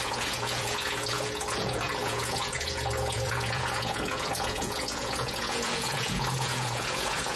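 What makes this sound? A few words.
water tap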